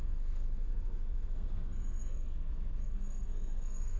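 Steady low engine and road rumble heard inside the cab of a vehicle creeping along in traffic.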